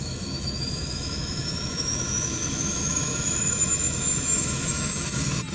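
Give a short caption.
Medical helicopter's turbine engines spooling up, a whine climbing steadily in pitch and growing louder over a low rumble, as the aircraft winds up for takeoff.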